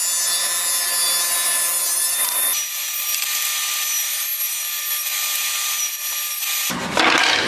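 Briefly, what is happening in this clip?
Table saw ripping pallet pine into thin strips, heard as several cut-together stretches of steady running and cutting noise.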